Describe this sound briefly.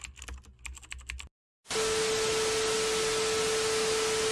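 Rapid keyboard-typing clicks over a low hum.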